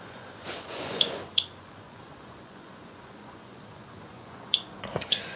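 Inspector Alert Geiger counter clicking at random for single radiation counts at a background-level reading: a couple of short high chirps about one and a half seconds in and a quick cluster of three near the end. About half a second in there is a soft breath or sniff.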